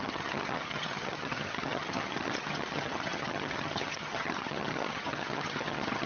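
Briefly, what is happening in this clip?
Heavy rain falling steadily, with many close drops pattering on a plastic tarp shelter.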